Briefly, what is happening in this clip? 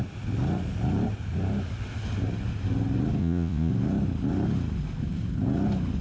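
Quad (ATV) engine revved up and down again and again as the quad churns through deep muddy water.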